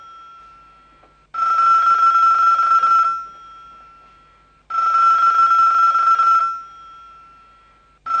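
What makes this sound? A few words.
telephone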